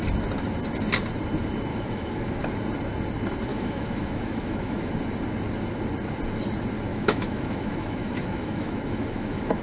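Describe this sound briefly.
Cabin noise of a Boeing 777-200ER rolling on the runway just after landing: a low rumble of wheels and engines that slowly fades as the aircraft slows, under a steady airflow hiss.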